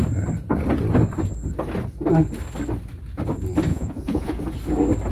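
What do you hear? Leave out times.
Dry goat concentrate poured from a plastic bucket into a wooden trough, the feed rattling and knocking against the boards in irregular bursts.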